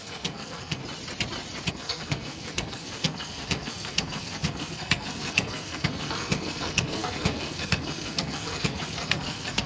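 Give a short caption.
Child-proof cap assembly and wadding-pressing machine running: a steady mechanical hum and hiss with sharp clacks repeating at an even rhythm.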